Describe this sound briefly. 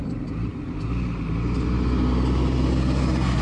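A road vehicle passing by.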